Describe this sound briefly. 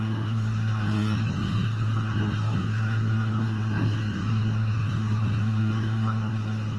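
Tractor engine running at a steady, unchanging pitch, a low even hum, with the tractor reared up on its rear wheels and bogged in mud. Faint voices call out over it now and then.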